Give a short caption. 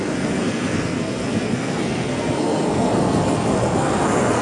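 Rough sea.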